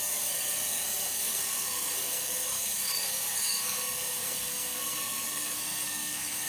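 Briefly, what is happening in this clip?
CNC wheel repair lathe running, spinning an alloy wheel while the diamond cutting tool machines its face: a steady mechanical hum with several held tones.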